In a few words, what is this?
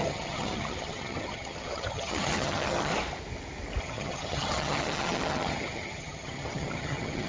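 ocean waves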